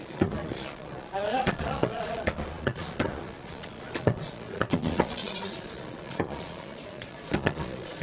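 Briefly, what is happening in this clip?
Heavy cleaver chopping goat meat on a wooden log chopping block: repeated sharp strikes at an irregular pace. Goats bleat and people talk in the background.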